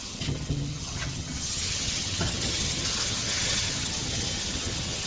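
Ribeye steaks sizzling on a hot grill grate. The hiss gets louder about one and a half seconds in as the grill lid is opened, and there is a single light knock shortly after.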